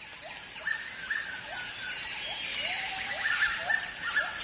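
Animal calls: short whistle-like notes that rise in pitch and then level off, repeating two or three times a second from more than one caller, over a steady high background hiss.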